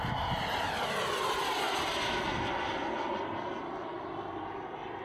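Turbine engine of a giant-scale RC BAE Hawk jet making a low flyby, its whine swelling to a peak about two seconds in and then fading as the jet climbs away.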